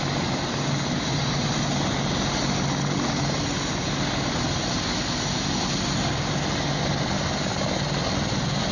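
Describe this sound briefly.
AH-64D Apache attack helicopter lifting off and hovering low, its rotor and twin turboshaft engines running loud and steady.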